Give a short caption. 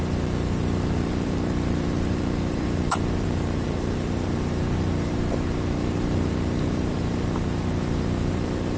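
A steady low hum over a light hiss.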